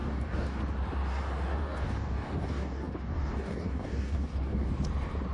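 Steady wind noise buffeting the microphone with a constant low rumble, from riding a bicycle at speed.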